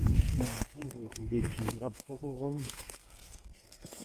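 A man speaking in short, low phrases, with rustling and handling noise near the start as the camera moves through undergrowth.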